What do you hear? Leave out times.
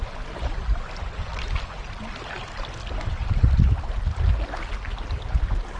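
Steady rush of creek water flowing past a concrete low-water bridge.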